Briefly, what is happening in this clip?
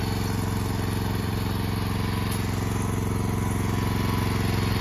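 Walk-behind snowblower's engine running steadily at a constant speed as the machine is pushed along, clearing snow.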